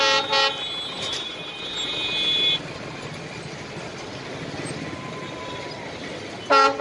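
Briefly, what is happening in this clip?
Diesel locomotive horn sounding as the train approaches.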